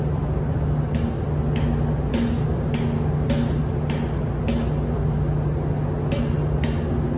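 Steady low hum of running engine-room machinery, with a sharp regular ticking about twice a second.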